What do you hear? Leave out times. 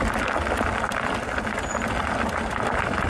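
Electric fat bike (GZR Pedelec fat-e) riding on a gravel road.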